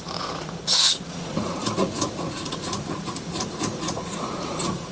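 Two short hisses of an aerosol can of Deoxit fader lube sprayed into a scratchy potentiometer, one at the start and one about a second in, then faint small clicks and scratches.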